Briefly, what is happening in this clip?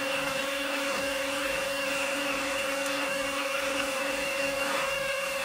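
Steady electrical hum: a low, even buzz with a faint higher whine above it, unchanging throughout.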